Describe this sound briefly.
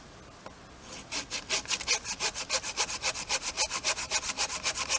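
Folding pruning saw cutting through a branch by hand.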